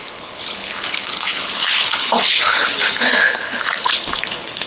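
Pop Rocks popping candy crackling and snapping, with scattered sharp clicks and a denser burst of crackle about two seconds in.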